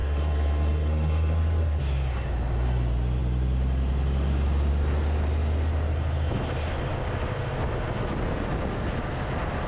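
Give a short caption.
Kenworth dump truck's diesel engine pulling through town, its low note dropping and picking up again several times as it changes gears.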